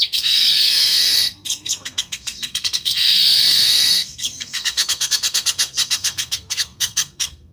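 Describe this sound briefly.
Weaver birds singing: short, high, buzzy chattering phrases one after another, some opening with a quick run of ticks.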